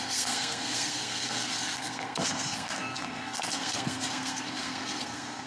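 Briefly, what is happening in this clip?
Folded paper rustling and crinkling as a modular origami ninja star is pushed and slid across a wooden tabletop, collapsing from star to ring-shaped frisbee.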